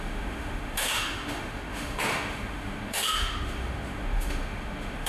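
Metal spoon clinking and scraping against a large steel pot and metal baking trays as meat filling is scooped out, four separate clinks, one ringing briefly. A faint steady hum runs underneath.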